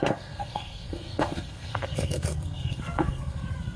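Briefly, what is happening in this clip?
Knife scraping the scales off a snake's skin against a metal basin: a run of irregular scrapes and knocks.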